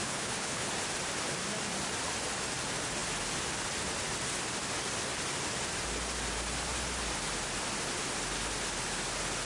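A steady, even rushing hiss with no distinct events, which cuts off abruptly near the end.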